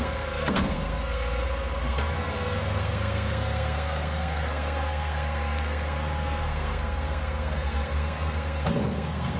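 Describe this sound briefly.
Diesel engines of a wheel loader and a farm tractor running: a steady drone with a thin whine over it, the low end swelling now and then as the loader works its bucket.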